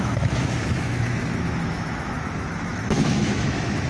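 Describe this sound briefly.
Aerial fireworks display.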